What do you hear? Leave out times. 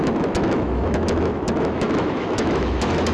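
A fireworks display in a dense, continuous barrage.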